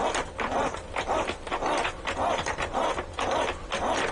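Scale model of the Titanic's reciprocating steam engine being turned over by hand: its crankshaft, connecting rods and pistons give a run of irregular clicks and scrapes as they move. The mechanism is not yet lubricated.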